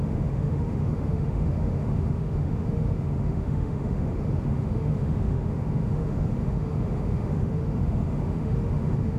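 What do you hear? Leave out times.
Cabin noise inside an Airbus A350-900 in flight: a steady low rumble of airflow and its Rolls-Royce Trent XWB engines.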